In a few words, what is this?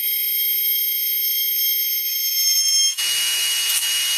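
TIG welder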